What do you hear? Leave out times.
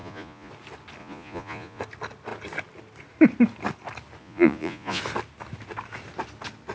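A man eating.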